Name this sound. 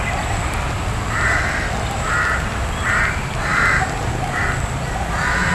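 bird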